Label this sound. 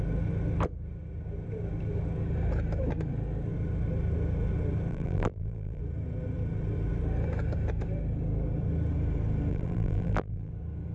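airsoft rifle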